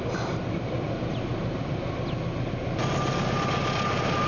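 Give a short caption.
Diesel-hauled passenger trains passing, the locomotive engine rumbling and the wheels clattering over the rails.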